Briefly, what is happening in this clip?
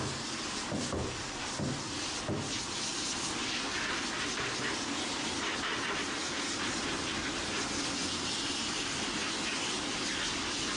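Handheld hose sprayer sending a steady hissing spray of water over a wet, soapy dog's coat and into a stainless-steel grooming tub.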